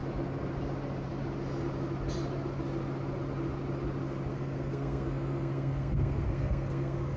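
Steady low mechanical hum at a constant pitch, with a soft knock about five and a half seconds in.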